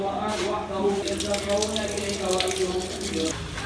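Water running from a wall tap and splashing as a man washes his hands and face at a row of faucets; the splashing stops near the end.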